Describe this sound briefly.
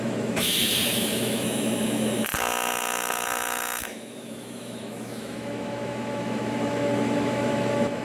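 AC TIG welding arc on 5052 aluminum sheet making a fusion tack weld without filler rod.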